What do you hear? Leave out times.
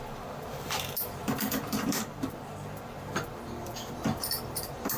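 Metal tool clicks and clanks as a wrench turns a cartridge puller on a Moen shower valve cartridge, drawing the old cartridge out of the valve body. There are several sharp clicks scattered through.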